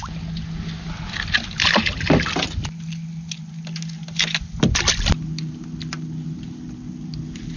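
Small fishing boat sitting on the water: a steady low hum throughout, with water sloshing and a few sharp knocks and clatters, the loudest about two seconds in and again near five seconds.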